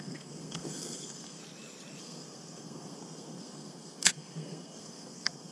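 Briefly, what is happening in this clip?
Spinning reel and rod handled during a cast.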